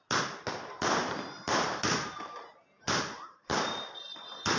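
Fireworks bursting overhead: an uneven run of about eight loud bangs in quick succession, each trailing off in an echo. A thin high whistle sounds near the end.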